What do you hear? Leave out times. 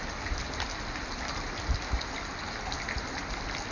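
Water dripping from a mossy rock overhang into a shallow pool below: a steady hiss of many falling drops, with a few louder single drips standing out.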